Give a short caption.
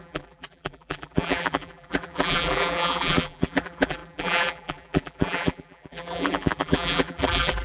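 Ice skate blades on ice.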